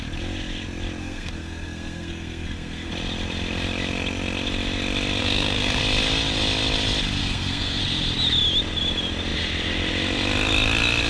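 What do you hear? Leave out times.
Dirt bike engine running under way, revving up and down so that its pitch rises and falls several times, heard close up from the rider's own bike.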